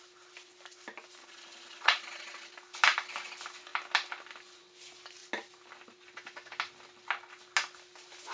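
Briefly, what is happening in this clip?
Light knocks and clicks of small wooden pen-box parts being handled and set down on a workbench, with a rag rubbing over the wood between them. A steady faint hum runs underneath.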